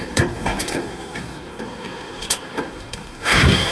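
Door being handled as someone goes in: a few faint clicks, then a heavier thud with a short rush of noise about three and a half seconds in.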